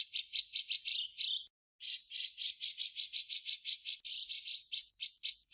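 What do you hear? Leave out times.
Cucak jenggot (grey-cheeked bulbul) singing a high, very rapid chattering trill that runs on almost without stopping, with a few short breaks.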